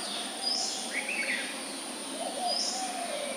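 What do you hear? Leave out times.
Birdsong ambience that repeats in a loop.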